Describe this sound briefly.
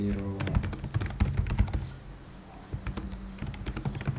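Computer keyboard typing: irregular runs of keystroke clicks with short pauses between them.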